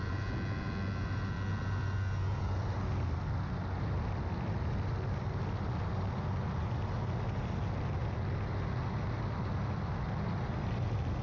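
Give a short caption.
Kawasaki Ninja 300 parallel-twin engine running hard at track speed, heard under heavy wind noise on a bike-mounted camera.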